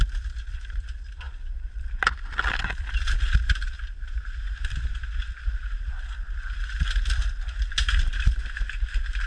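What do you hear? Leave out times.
Rumbling handling noise and rustling as the camera is pushed low through dense bamboo, stalks scraping past it, with a few sharp knocks where stalks strike it.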